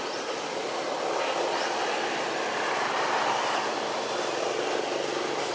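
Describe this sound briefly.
Steady outdoor hiss with no clear pitch or rhythm, with a few faint, short, high chirps over it.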